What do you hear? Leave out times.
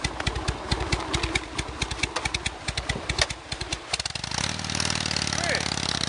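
Harley-Davidson Sportster's air-cooled 45-degree V-twin running.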